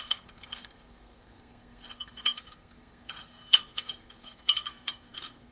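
Steel chisel bit clinking against the hex-bored tool holder of a rotary hammer as the shank is slid and turned in hand. A scattered run of light metallic clicks, the sharpest about two and a half, three and a half and four and a half seconds in.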